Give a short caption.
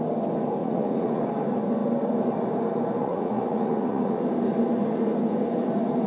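Steady low rumble and hum of road-traffic-like noise, with no voices, played back from a recorded phone call.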